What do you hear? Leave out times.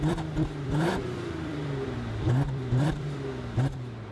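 Mercedes-Benz E 400 Cabriolet's 3.0-litre turbocharged V6 revving through several gear changes.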